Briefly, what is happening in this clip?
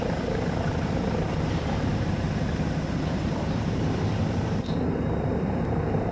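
Helicopter circling overhead.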